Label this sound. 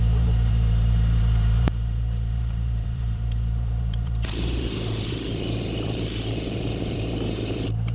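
pneumatic tamper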